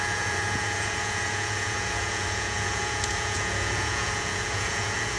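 Steady mechanical hum of workshop background noise, with a few faint steady tones and a low rumble that grows slightly near the end.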